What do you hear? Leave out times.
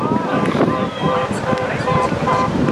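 Many voices of rugby players and sideline spectators calling and shouting over one another, with wind buffeting the microphone.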